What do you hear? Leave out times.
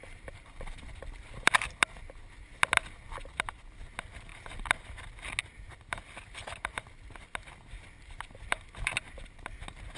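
Mountain bike rolling fast over a dirt trail: a steady rumble from the tyres, broken by frequent sharp rattles and clacks from the bike as it hits bumps, some in quick clusters.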